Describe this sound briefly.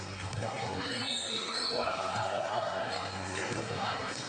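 A basketball being dribbled on a gym floor amid players' voices.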